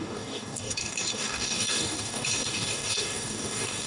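Dry sand-cement chunks crushed and crumbled by hand: gritty crackling and crunching, with grains and dust pattering into a clay pot. It starts about a second in, with a few sharper snaps along the way.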